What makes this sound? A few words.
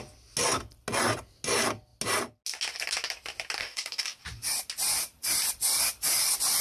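file, spray can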